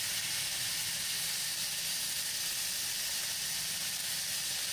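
Beef tenderloin searing in butter and olive oil in a cast-iron skillet: a steady sizzle as one end of the fillet is pressed into the hot fat.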